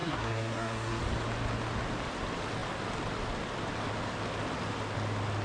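Steady rushing of river rapids, an even hiss of white water with no breaks. A low, steady hum sits underneath from about half a second in.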